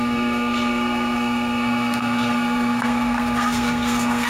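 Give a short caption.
Steady electrical mains hum from the transformer powering a model-train signal bridge and its infrared controller, with a few faint clicks and rustles scattered through it.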